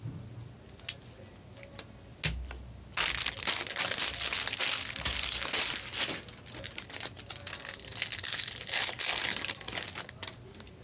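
A trading-card pack being torn open and its wrapper crinkled: a dense run of ripping and crackling lasting about seven seconds, after a single sharp tap about two and a half seconds in.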